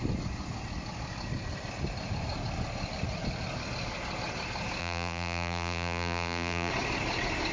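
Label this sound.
truck engine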